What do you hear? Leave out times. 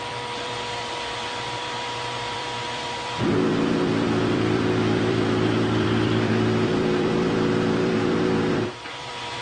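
Shop vacuum running steadily through its hose.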